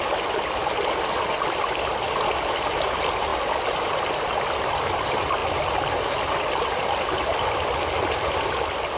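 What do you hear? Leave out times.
A shallow stream running over rocks: a steady rush and babble of flowing water.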